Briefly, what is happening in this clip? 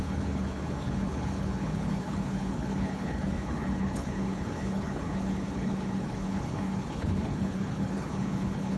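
Comeng electric suburban train standing at the platform, its onboard air-conditioning and auxiliary equipment giving a steady hum with a low drone and a faint steady whine.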